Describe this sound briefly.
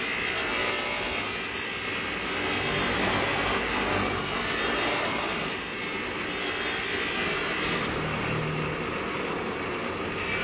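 A long steel blade being ground and polished against spinning abrasive wheels: a continuous hissing scrape of steel on the wheel, with a motor hum under it in places. The sound changes abruptly several times as the work moves between the wheels.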